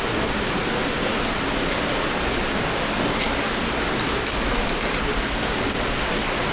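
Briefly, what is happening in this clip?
A knife filleting a yellowtail along its backbone.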